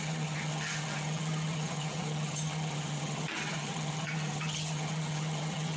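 Steady kitchen hum and hiss from a gas burner heating a steel pot of boiling water, with one sharp knock about three seconds in and a few light clicks of a glass bowl being handled.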